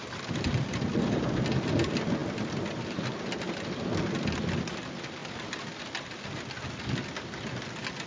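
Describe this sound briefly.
Thunderstorm: steady rain falling, with drops tapping sharply on nearby surfaces.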